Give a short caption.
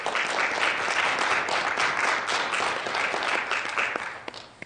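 Small audience applauding.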